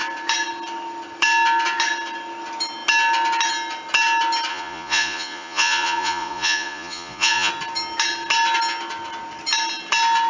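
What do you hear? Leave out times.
Level-crossing bells in mixed FS 64 and TD 96/2 bell boxes ringing with the barriers down.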